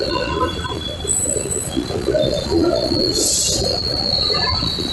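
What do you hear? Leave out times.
Metro station concourse ambience.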